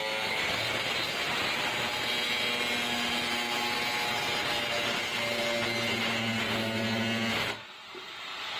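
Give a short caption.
Handheld angle grinder with a cutting disc cutting into the top of a plastic barrel. It runs with a steady whine.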